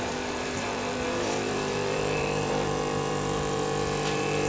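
Gaggia Magenta Milk bean-to-cup coffee machine's pump running while it brews espresso into the glass: a steady mechanical hum made of several held tones.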